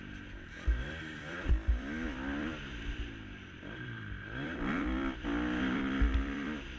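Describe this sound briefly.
Motocross bike engine revving up and down again and again as the throttle opens and closes.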